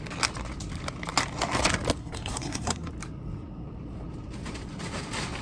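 Plastic seasoning packet crinkling and crackling as it is shaken and squeezed out over a plastic noodle bowl, in a quick run of small clicks that stops about three seconds in.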